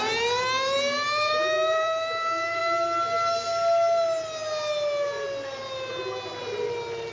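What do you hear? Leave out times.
Fire truck siren giving one long wail.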